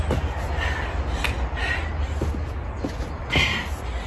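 A crow cawing several times, the loudest caw near the end, over a steady low rumble, with a couple of sharp knocks.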